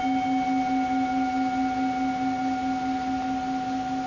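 The long ring of a struck singing bowl: one steady low tone with fainter higher overtones, slowly fading with a slight waver.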